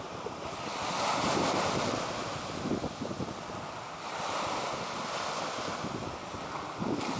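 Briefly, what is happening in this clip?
Small waves breaking and washing through the shallows around a grounded boat's hull.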